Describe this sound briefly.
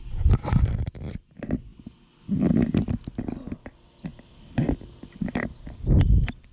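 Muffled water sounds of a camera moving through a swimming pool: irregular sloshing and splashing.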